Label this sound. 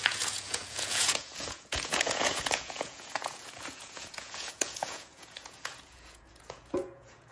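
wrapping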